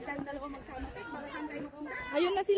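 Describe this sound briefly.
People talking, with chatter from voices around.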